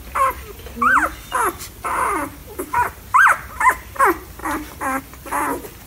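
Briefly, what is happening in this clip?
Two-week-old Golden Retriever puppies squeaking and whimpering.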